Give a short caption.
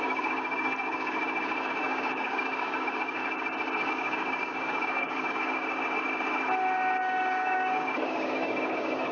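Diesel engine sound from a sound-fitted OO gauge model locomotive playing through its small speaker: a steady drone with a high whistle over it, against constant hall noise.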